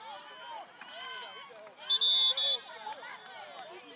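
A referee's whistle blows about two seconds in: a shrill, high blast broken briefly in the middle, over the shouting and calling of many voices from the sideline.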